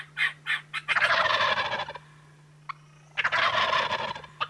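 A turkey gobbling twice, each gobble about a second long, after a few short, evenly spaced calls, with a steady low hum underneath.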